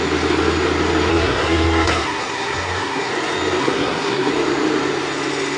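ES300 robot vacuum cleaner running, a steady whir from its suction motor and brushes. A single click comes about two seconds in, and a low hum under the whir drops away just after it.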